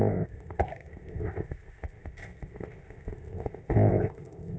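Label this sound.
water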